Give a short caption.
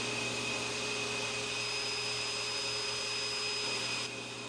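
Bench buffing machine motor running at speed with a steady whine while a briar pipe bowl is buffed on its spinning cloth wheel.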